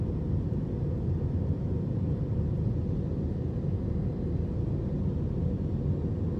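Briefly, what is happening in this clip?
Jet airliner cabin noise in flight, heard from a window seat over the wing: a steady, even rumble of engine and airflow with a faint steady hum over it.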